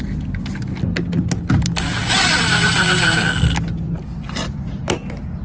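A screwdriver driving screws into the plastic enclosure of a rapid shutdown button: a whirring for about two seconds in the middle, with a few sharp clicks and taps of the tool against the box.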